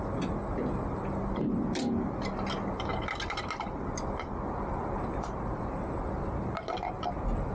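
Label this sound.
mortar and pestle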